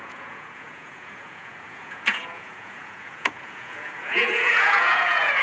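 Recurve bow shot: a sharp snap as the string is loosed, a second sharp crack about a second later, then a crowd cheering loudly near the end as the arrow scores a ten.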